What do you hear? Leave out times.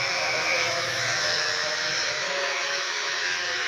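Electric hair clippers running steadily while shaving the hair on the sides and back of the head.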